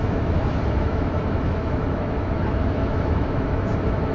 Castellón de la Plana, Castellón, España - Enrique Salom. Train Arrival
Train arrival at Sub Station
1 April 2015, 10:30